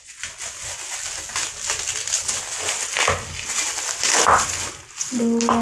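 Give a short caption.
Plastic bubble wrap crinkling and rustling as a wrapped skincare bottle is handled and unwrapped.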